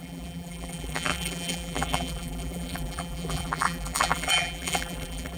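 A cat eating wet cat food: scattered chewing and lip-smacking clicks, with a cluster of sharper clicks about three and a half seconds in and one louder clack about three-quarters of the way through.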